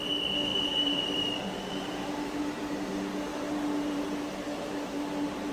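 Vande Bharat Express electric trainset at the platform: a steady low hum over a noisy rumble, with a high-pitched whine for the first second and a half.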